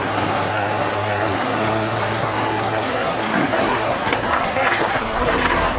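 Ice-blue glacial river flowing fast over rocks, a steady rush of water. Through the second half, short splashes as a foot wades into the shallow water.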